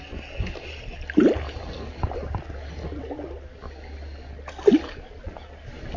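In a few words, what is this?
water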